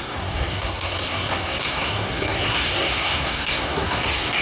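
Sliced meat sizzling steadily in a large metal wok while two metal spatulas scrape and clack against the pan in quick, irregular strokes during stir-frying.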